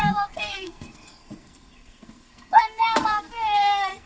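A child's high-pitched voice shouting, a short call at the start and then a long drawn-out call near the end.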